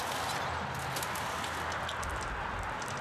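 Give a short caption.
A heavy shrink-wrapped cardboard box being shoved and tipped up on a wooden pallet: scattered knocks, scrapes and plastic-wrap crinkles over a steady hiss.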